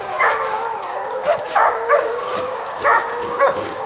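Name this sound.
dog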